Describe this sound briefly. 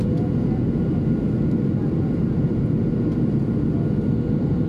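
Steady cabin noise of a Boeing 737-800 in flight, heard from inside the cabin: an even, loud rush of engine and airflow noise from its CFM56 turbofans, with a faint steady tone above it.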